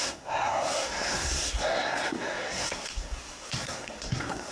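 A man breathes out heavily twice, each breath about half a second long, in pain from the headache he has been groaning about. This is followed by a scatter of light clicks and knocks.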